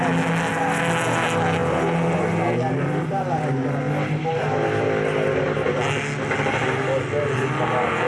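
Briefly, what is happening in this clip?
Several folkrace cars' engines racing at once, each repeatedly revving up and dropping back as they shift gears, overlapping with one another.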